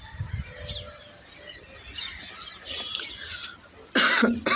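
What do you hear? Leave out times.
Rose-ringed parakeet giving short harsh calls.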